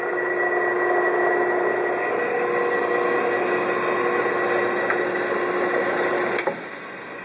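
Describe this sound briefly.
Wells 8M horizontal metal-cutting band saw running, its blade sawing through steel stock held in the vise: a steady machine whine with several steady tones.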